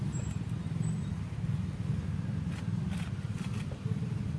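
Steady low rumble of outdoor background noise, with a few short clicks about two and a half seconds in.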